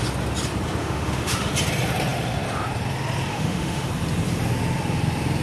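Street traffic: vehicle engines running close by, heard as a steady low rumble, with a couple of sharp clicks about a second in.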